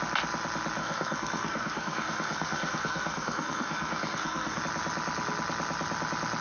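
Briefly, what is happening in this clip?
Antique Carlisle & Finch bipolar DC motor running steadily: an even hum with a fast, regular rhythm from the spinning armature and commutator.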